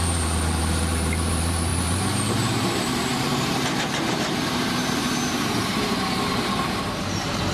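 Caterpillar excavator diesel engine running steadily, with a high whine that slowly falls in pitch. The low engine drone shifts about two seconds in.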